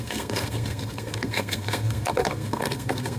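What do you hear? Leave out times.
Sticky cleaning gel pressed and worked by hand into a plastic car console pocket: soft irregular clicks and scrapes of fingers and gel against the plastic.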